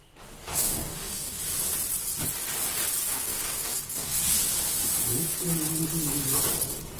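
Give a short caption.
Dry green cardamom pods rustling as a hand stirs and scoops them and lets them run back into a woven plastic sack, with the sack's plastic crinkling; a steady hiss-like rustle broken by several sharper crackles.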